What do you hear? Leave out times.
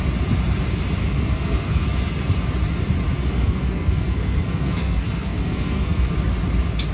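Cabin noise of a Boeing 737-800 on the ground after landing: a steady low rumble from its CFM56 engines and the airframe rolling.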